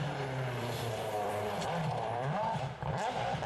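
Rally car engine pulling hard at high revs along a stage. About two and a half seconds in, the pitch falls as it slows for a bend, then climbs sharply as the car accelerates away.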